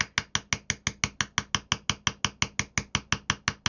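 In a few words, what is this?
hammer and chisel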